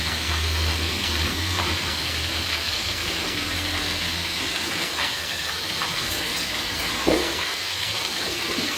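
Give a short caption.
Chicken pieces in galangal spice broth bubbling in an aluminium wok over a gas flame: a steady hissing simmer as the liquid cooks down.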